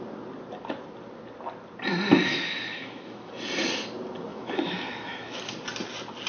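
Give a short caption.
A woman breathing out and sniffing heavily after drinking from a plastic cup.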